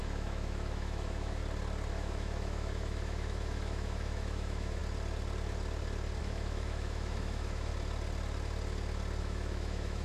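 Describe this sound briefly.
A heavy engine idling steadily.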